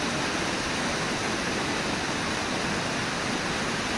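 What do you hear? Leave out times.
Steady rushing of the Brooks River's fast water below Brooks Falls, an even, unbroken roar.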